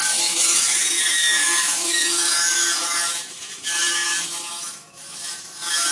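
Handheld pulsed laser cleaning head firing on a metal part: a loud, harsh crackling hiss with a steady buzzing tone. It cuts out briefly about three and a half seconds in, again around five seconds, and once more near the end.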